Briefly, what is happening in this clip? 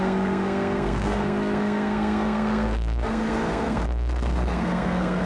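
Golf MK7 GTI race car's 2.0-litre turbocharged four-cylinder engine heard from inside the cabin. It runs hard at speed.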